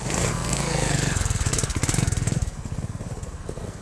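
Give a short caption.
Trial motorcycle engines running at low revs, blipped up and down a few times.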